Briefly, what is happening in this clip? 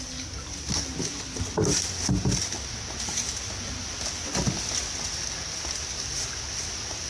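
Water sloshing and dripping as a wet collapsible net shrimp-and-fish trap (lú) is hauled out of a canal onto a wooden boat.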